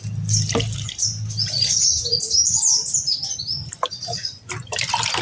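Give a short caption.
Diluted liquid fertilizer poured from a plastic mug, trickling and dripping onto the soil of potted plants.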